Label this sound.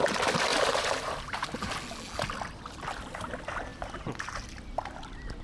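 water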